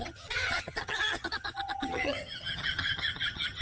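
A person laughing: short snickers at first, then from about halfway a rapid, high-pitched cackle of quick repeated notes.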